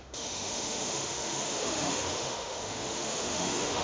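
VW Touareg 2.5-litre straight-five TDI diesel running with its DPF removed, the exhaust exiting straight from the turbo, so it sounds loud and raw. It cuts in suddenly just after the start and is revved twice, a high turbo whistle rising with each rev.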